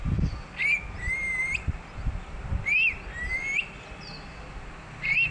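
Plum-headed parakeet giving three high whistled calls, each a short up-and-down note followed by a longer, level note that lifts at its end.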